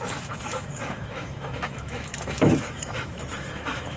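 Belgian Malinois dogs panting, with one short, loud bark about two-thirds of the way in.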